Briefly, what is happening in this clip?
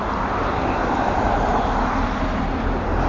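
Road traffic.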